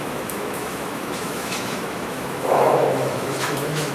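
Classroom room tone: a steady hum with a few faint ticks and rustles, and a short muffled sound about three seconds in.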